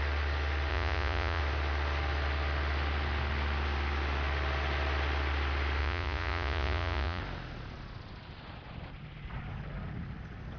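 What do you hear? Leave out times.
Paramotor engine and propeller running steadily at high power.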